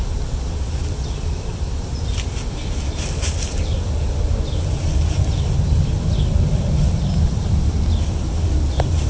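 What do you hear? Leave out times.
Dry grass of an empty bird's nest and bark mulch rustling and crackling in short, irregular bursts as a cat paws, bites and rolls on it. Under it runs a faint, low, steady rumble.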